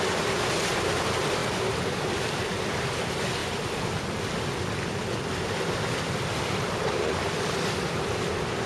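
Rough sea surf breaking and churning in a harbour channel, whipped up by a typhoon's outer circulation, with wind buffeting the microphone.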